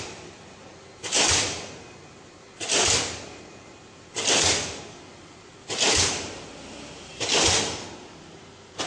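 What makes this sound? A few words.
pile driver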